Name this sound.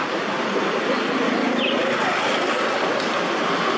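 ambience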